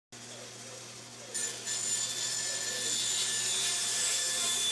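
Bandsaw running with a steady motor hum, then about one and a half seconds in its blade starts cutting through wood, trimming the end of a wooden sled, and the sound grows louder and brighter.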